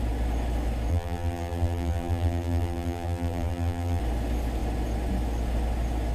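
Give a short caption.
A steady low hum of background room noise.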